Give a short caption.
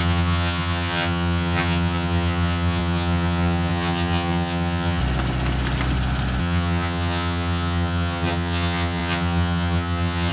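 Hyundai 140LC-9A crawler excavator's diesel engine running steadily while the machine works its boom and thumb, its note shifting a little a few times. A few sharp knocks come through over it.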